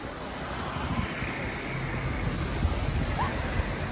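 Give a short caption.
Sea waves washing on the shore, a steady rush, with wind buffeting the microphone.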